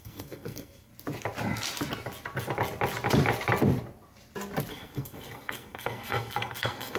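Ratchet wrench clicking and clanking as the 18 mm bolts holding a rear Brembo brake caliper are loosened, with two louder knocks about three and three and a half seconds in.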